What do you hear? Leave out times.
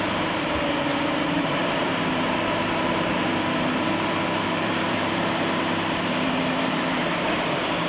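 Diesel engine of a JCB tracked hydraulic excavator running steadily as it digs, with held engine tones that shift slightly in pitch now and then over a steady rush of noise.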